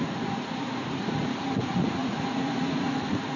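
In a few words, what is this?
wind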